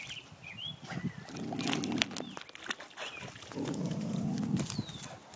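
Boxer dog snorting and breathing noisily close to the phone, in two stretches of about a second each.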